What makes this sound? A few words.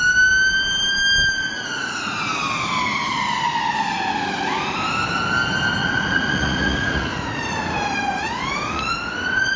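siren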